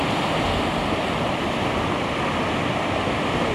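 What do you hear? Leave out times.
King-tide surf rushing and breaking around the pilings of a building over a river mouth: a steady wash of churning water.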